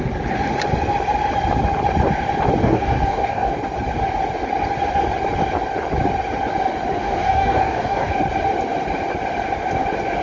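NS Sprinter Lighttrain (SLT) electric multiple unit passing at speed: the rumble of its wheels on the rails with a steady high whine over it, getting louder just after the start.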